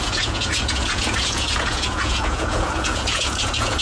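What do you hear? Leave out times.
Puppies about six weeks old and their mother moving and playing on a hard floor. Many short clicks and taps come from claws and toys, with brief puppy noises among them, over a steady low hum.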